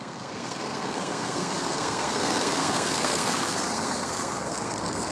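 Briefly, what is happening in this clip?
Road traffic.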